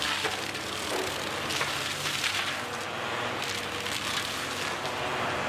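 Excavator-mounted AFE RDM52EX disc mulcher shredding a small pine tree and brush: a dense, continuous noise of splintering, crushing wood, with a faint steady whine underneath.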